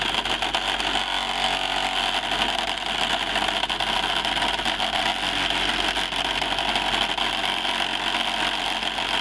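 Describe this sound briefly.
Small gasoline water pump engine running steadily, with water spraying from a pipe onto gravel in a classifier bowl.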